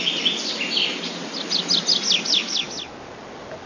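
Songbird singing: a fast trill of short high chirps, then a quicker run of falling notes that stops about three seconds in.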